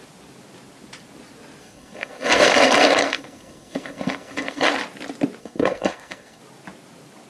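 Clear plastic snap-lid food tub of dry roasted peanuts being handled and its lid pried open. A loud rattling, crackling burst lasts about a second, starting about two and a half seconds in, followed by several sharp plastic clicks and crackles.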